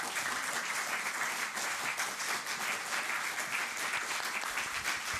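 Audience applauding steadily: the clapping of many hands at the close of a talk.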